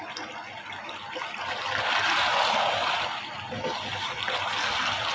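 Mutton keema and potatoes simmering in their cooking water in a pan, with a bubbling hiss that gets louder about two seconds in as a wooden spatula stirs through them.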